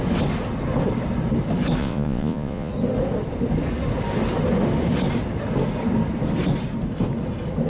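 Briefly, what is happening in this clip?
High Speed Train (InterCity 125) passing close.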